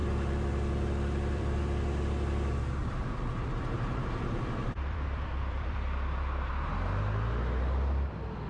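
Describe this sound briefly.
Kenworth T800's Caterpillar C15 diesel engine running steadily under load at cruising speed, heard from the cab.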